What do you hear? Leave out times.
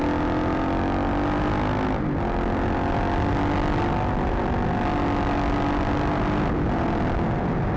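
Kawasaki KLX250S single-cylinder four-stroke engine under way, its revs climbing and falling.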